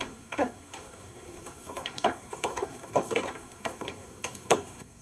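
Hand screwdriver turning out the screws of a door latch faceplate: a run of small, irregular metal clicks and ticks as the bit works in the screw heads, stopping about five seconds in.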